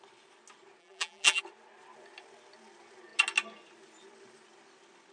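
Hands handling a wet, gritty sugar, coffee and oil scrub, rubbing it onto the skin. A few sharp, sticky clicks stand out: two about one and a half seconds in, and a quick cluster of three around three and a half seconds.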